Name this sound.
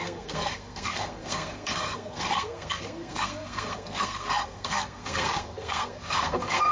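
pan stirring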